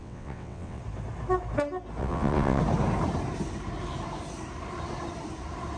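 Great Western Railway High Speed Train (Class 43 power car with Mk3 coaches) sounding a short two-note horn about one and a half seconds in. It then rushes past close by, with a loud rumble of wheels on rail that peaks just after the horn and carries on as the coaches go by.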